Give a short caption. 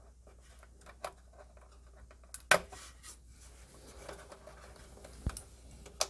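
A SATA data cable's plastic connector being worked out of a motherboard SATA port and pushed into another: scattered faint clicks and scratches of plastic handling.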